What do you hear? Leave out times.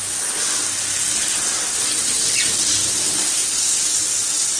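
Handheld shower head spraying a steady hiss of water onto boots and the bathtub floor.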